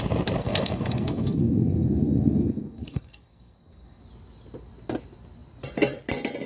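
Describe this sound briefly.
Gas-fired metal-melting furnace burner running with a steady low rushing noise while molten scrap aluminium is stirred in its crucible.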